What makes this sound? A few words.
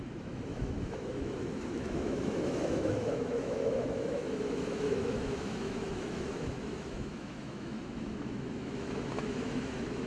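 wind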